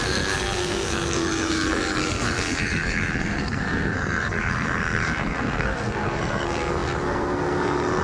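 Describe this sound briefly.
Kawasaki Ninja 300's parallel-twin engine at race speed, its pitch climbing through the revs and falling back again and again as the rider shifts, over a heavy rush of wind.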